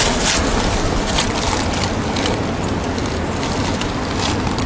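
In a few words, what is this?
footsteps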